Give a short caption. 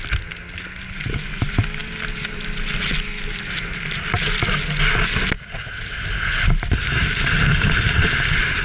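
A sled being towed fast over snow: a steady hiss and rumble of snow under it, with many knocks from bumps.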